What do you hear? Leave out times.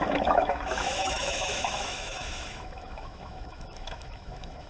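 Scuba diver breathing through a regulator underwater.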